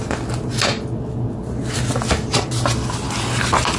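Paper rustling and flapping as a softcover comic digest is handled and its cover and pages turned: one sharp rustle about a second in, a few lighter ones, and a quick cluster of rustles near the end.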